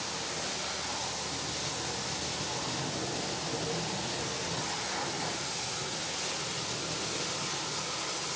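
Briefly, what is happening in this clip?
Pressure washer spraying: a steady hiss of water spray with a low machine hum underneath.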